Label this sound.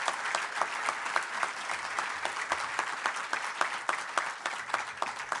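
applause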